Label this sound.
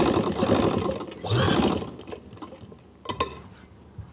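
sewing machine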